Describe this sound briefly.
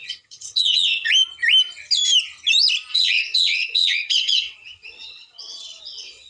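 Oriental magpie-robin (kacer) singing loudly in fighting mode.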